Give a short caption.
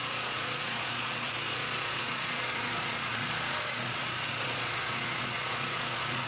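Bench-mounted flap sanding mop with sandpaper fingers, spun by an electric motor, sanding a carved wooden hat: a steady motor hum under the hiss of sandpaper on wood.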